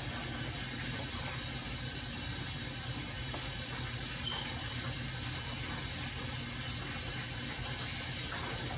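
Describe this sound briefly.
A steady hiss with a low hum underneath, and a few faint taps of a knife cutting sausage on a plate.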